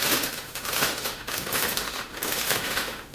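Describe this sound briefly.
A disposable plastic piping bag crinkling and rustling in the hands as it is fitted with a tip and filled with whipped-cream icing.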